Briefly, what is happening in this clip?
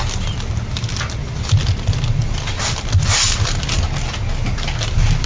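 Trading cards in plastic sleeves being handled, with faint clicks and light plastic rustling.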